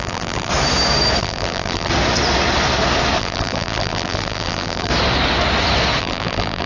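City street traffic: a steady, dense noise of cars and taxis driving past, with a faint brief high squeal about half a second in.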